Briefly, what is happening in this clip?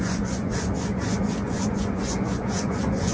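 Con-tech 60-inch commercial ceiling fan running at medium-high speed, faint, with a steady low motor hum.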